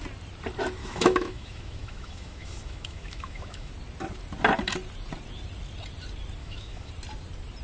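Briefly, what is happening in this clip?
Plastic bottle traps being emptied into a basin of water: a few short, separate splashes and pours as fish and water are shaken out, over a low steady rumble.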